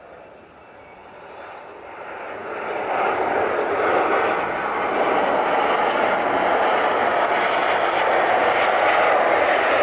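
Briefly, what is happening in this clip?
Twin rear-mounted jet engines of a landing jet roaring in reverse thrust on the rollout.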